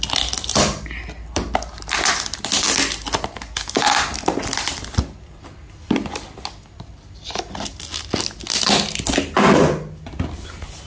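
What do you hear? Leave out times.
Thin plastic bags crinkling and tearing as they are pulled open by hand, in irregular bursts of rustling.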